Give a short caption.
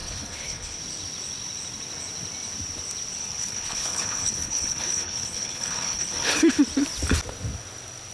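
Summer meadow ambience: a steady high-pitched insect drone.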